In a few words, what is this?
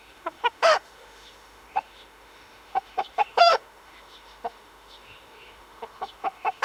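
chicken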